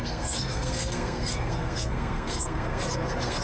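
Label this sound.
bird chicks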